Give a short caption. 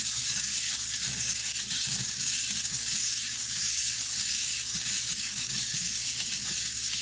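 Plastic wind-up toy's clockwork spring motor whirring steadily as the toy dances on a wooden tabletop.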